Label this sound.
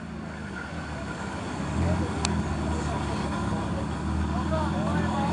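car engine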